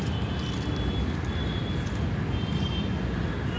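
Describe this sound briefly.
Steady low rumble of road traffic, with short high-pitched chirps now and then.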